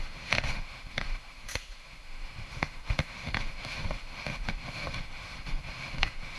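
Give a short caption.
Footsteps and the clatter of hand tools and metal stock being picked up and handled: irregular clicks and knocks.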